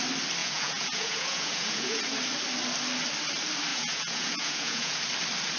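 Salmon Creek Falls, a thin low-season stream falling into a pool, making a steady rushing hiss of falling water.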